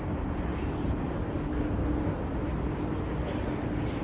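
Steady low rumble with a faint, even hum running through it, with no clear start or stop.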